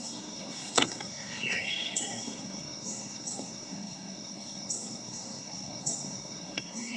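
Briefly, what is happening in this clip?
Woodland insect chorus.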